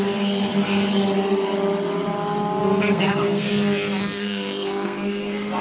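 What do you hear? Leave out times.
A pack of compact-class race cars running laps on a short oval, their engines' pitch rising and falling in long swells as they accelerate down the straights and ease off for the turns.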